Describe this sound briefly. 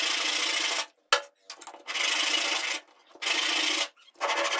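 A small board piece being sanded by hand on a sheet of sandpaper.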